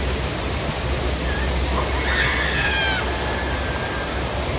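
Steady rushing noise, with faint, distant high-pitched screams from riders on the S&S combo tower ride, wavering about two to three seconds in.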